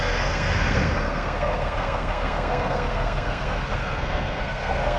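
Diesel engine of a Peterbilt 389 semi truck idling steadily.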